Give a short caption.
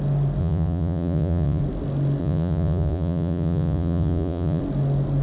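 Rigid inflatable boat's engine running steadily at cruising speed, a constant low drone, over the rush of water along the hull.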